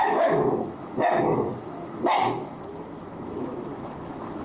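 A dog barking three times, about a second apart.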